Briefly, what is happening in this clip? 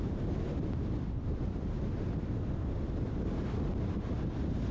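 Steady wind rushing over the microphone and low road rumble from a car driving at speed.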